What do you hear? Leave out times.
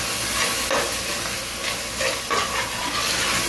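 A metal ladle stirring onion-tomato masala frying in oil in a stainless steel pot: a steady sizzle with scattered knocks and scrapes of the ladle against the pot.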